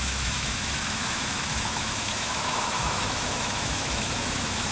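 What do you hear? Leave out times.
Steady rushing noise of wind on the microphone.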